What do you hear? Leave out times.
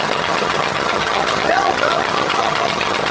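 Heavy truck's diesel engine idling with an even, rapid beat; faint voices can be heard over it.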